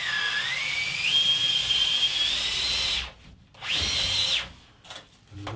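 Cordless drill-driver driving a screw into drywall: the motor whine climbs in pitch as it speeds up, runs for about three and a half seconds and stops, then gives one shorter burst at high speed, followed by a few light knocks.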